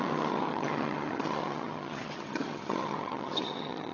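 Tennis rally on an indoor court: sharp knocks of racket hits and ball bounces about every second and a half, echoing in the hall, with a player's running footsteps.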